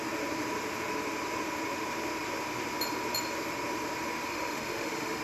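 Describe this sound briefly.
Metal lathe running steadily: an even mechanical hum with a thin, constant whine, unchanging throughout.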